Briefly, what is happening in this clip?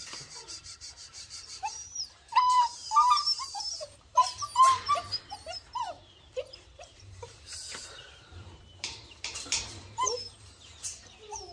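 German Shepherd puppies whimpering and whining in short, high, arched cries.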